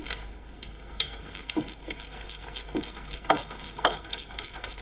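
Ratchet wrench clicking in quick runs as the dynamo's mounting bolts are nipped up, with a few louder metallic clacks near the end.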